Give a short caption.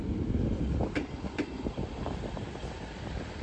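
South Western Railway Class 159 diesel multiple unit running into the platform: a low engine and wheel rumble, with sharp clicks in pairs as its wheelsets cross rail joints.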